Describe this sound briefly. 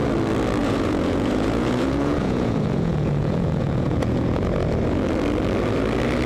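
KTM 450 SMR supermoto's single-cylinder four-stroke engine, heard from the rider's helmet.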